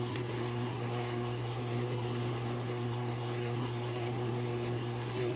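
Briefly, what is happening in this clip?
Steady low machine hum, with the soft swishing of a shaving brush working lather over the face.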